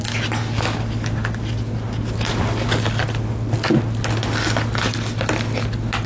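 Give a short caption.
Tarot card decks handled and set down on a tabletop.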